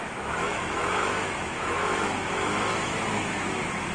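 A motor vehicle's engine running close by, its pitch rising and falling a little as if revving or pulling away.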